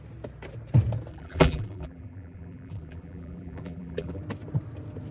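A few knocks and thumps inside a small camping trailer as someone moves about, with one loud sharp knock about one and a half seconds in, over a low steady hum.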